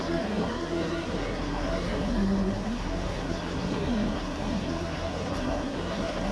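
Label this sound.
power tool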